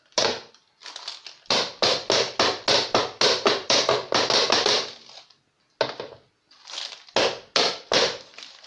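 Metal baking tray of genoise sponge batter rapped repeatedly on a granite countertop, a fast run of knocks about four a second, a short pause, then more uneven knocks. The rapping levels the batter in the tray before baking.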